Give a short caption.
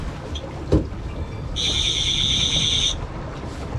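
Boat engine running steadily at trolling speed, with wind and water noise.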